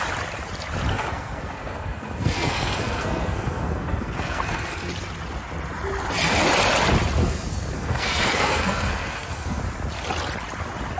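Small waves lapping over a shallow pebble shore, each wash swelling and ebbing every few seconds. Wind rumbles on the microphone underneath.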